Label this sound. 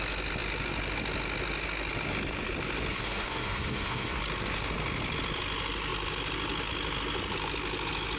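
tractor engine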